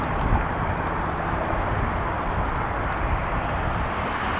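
Outdoor wind buffeting the microphone: a steady rushing noise with an uneven low rumble.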